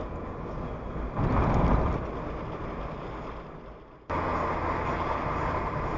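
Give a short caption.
Road, tyre and engine noise inside a moving car's cabin, picked up by a dashboard camera.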